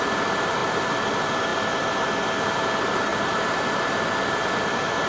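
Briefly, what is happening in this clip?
Helicopter cabin noise in flight: a steady, loud rush of engine and rotor noise with a constant high whine running through it.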